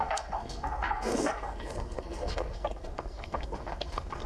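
Close-miked mouth sounds of eating thick, chewy starch noodles (fen haozi) in chili oil: wet, irregular chewing smacks and squelches, with a longer slurp-like stretch just over a second in.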